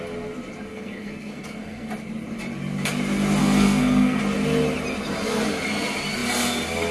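Motor traffic passing on the street: motorcycle and scooter engines and a truck going by, swelling to its loudest about halfway through.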